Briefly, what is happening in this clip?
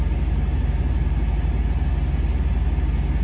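A boat's heavy engine running steadily: a loud, even low drone with a constant hum.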